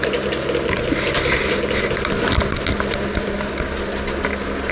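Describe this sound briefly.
Rabbits moving about a hay- and shavings-strewn pen floor.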